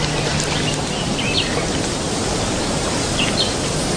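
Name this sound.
water splashing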